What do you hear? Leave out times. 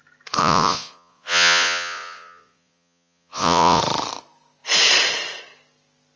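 An actor snoring on purpose, playing a sleeper.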